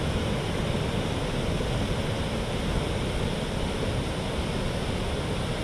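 Fast-flowing muddy floodwater rushing through a river channel past a collapsed bridge, a steady, even noise with no let-up.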